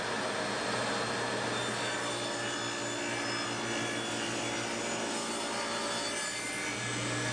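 Table saw running and cutting through the edge of a glued-up wooden cutting board, trimming part of a 3/4 inch edge strip away. The sound is loud and steady and cuts off suddenly near the end.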